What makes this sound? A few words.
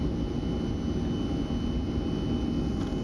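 jet engine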